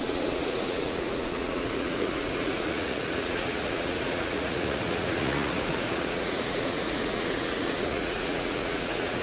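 Steady rush of water from a spillway, with a brief louder bump right at the start.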